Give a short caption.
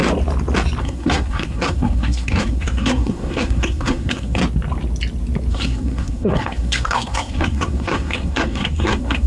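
Close-miked chewing and biting of spicy sundae gukbap (Korean blood-sausage and pork soup).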